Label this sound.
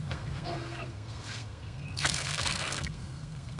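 water splashing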